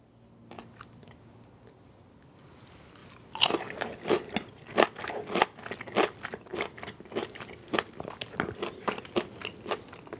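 Close-miked chewing of crispy fried chicken, the coating crunching. It is fairly quiet for the first few seconds apart from a few faint clicks, then from about three and a half seconds in comes a dense, irregular run of crunches, several a second.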